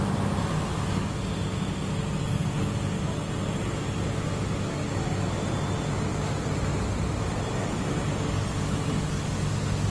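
Steady machine hum and rumble of a self-service laundromat, with its coin-operated washers and dryers running.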